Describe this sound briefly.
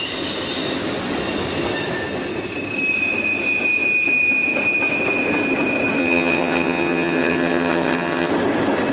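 Freight train of tank cars, covered hoppers, boxcars and gondolas rolling past close by, its wheels rumbling and clattering steadily over the rails. High wheel squeals come several times.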